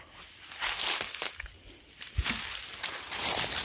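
Footsteps crunching through dry leaf litter and brush on a forest floor: a few uneven steps with sharp clicks of snapping twigs.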